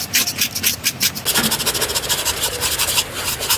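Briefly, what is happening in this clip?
Knife blades scraping the hair off a scalded piglet's skin in quick, repeated strokes.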